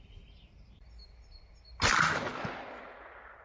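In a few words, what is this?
cartridge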